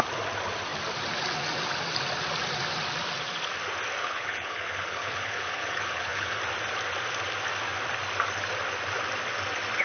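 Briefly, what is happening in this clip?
Stream water running steadily.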